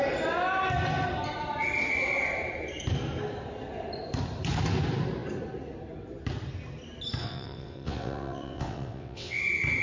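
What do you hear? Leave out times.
Volleyball rally in a gym.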